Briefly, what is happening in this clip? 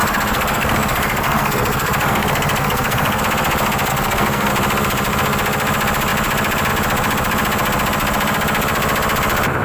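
Motorcycle engine idling steadily and loudly, close by.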